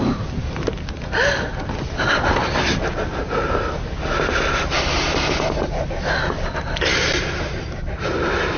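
Soft gasps and breathing: a run of quiet, breathy intakes and exhalations.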